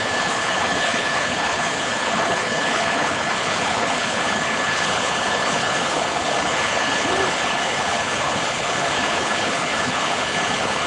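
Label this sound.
jet engine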